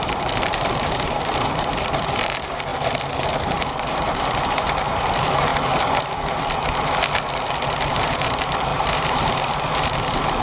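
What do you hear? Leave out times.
Steady wind rush and crackle on the microphone of an action camera riding on a road bike in a racing pack, with tyre and road noise underneath.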